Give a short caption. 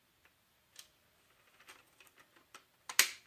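Painted plastic faceplate being fitted onto a bare DVD drive.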